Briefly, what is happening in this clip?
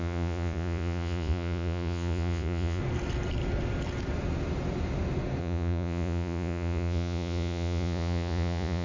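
Claas Lexion 6700 combine harvester running close by while unloading, its spout pouring barley into a tractor trailer: a steady, loud mix of machinery noise and falling grain.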